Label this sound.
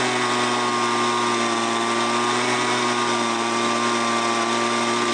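leaf blower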